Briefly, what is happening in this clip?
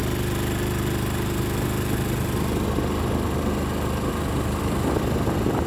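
Vehicle engine running steadily while under way.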